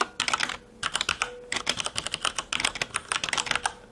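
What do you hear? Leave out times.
Fast typing on a Velocifire TKL02WS mechanical keyboard with PBT keycaps.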